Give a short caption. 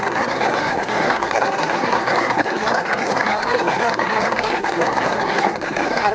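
Geothermal hot spring bubbling, recorded close: a steady, dense churn of small bubbles with a fine crackling texture.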